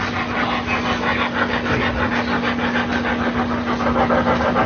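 Doberman dam panting quickly and evenly, faint, with a faint steady hum beneath; rapid panting like this is typical of a bitch in the middle of whelping.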